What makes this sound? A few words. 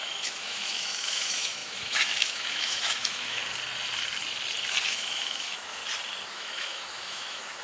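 insect chorus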